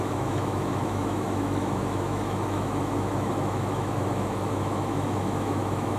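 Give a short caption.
Steady hum and hiss of an electric fan running.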